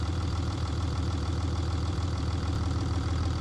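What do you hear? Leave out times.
6.7 Cummins inline-six turbo diesel idling steadily, heard close up over the open engine bay, with an even, rapid diesel clatter over a low drone. The engine is still warming up.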